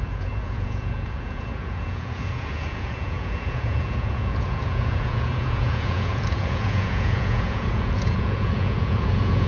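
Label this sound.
freight train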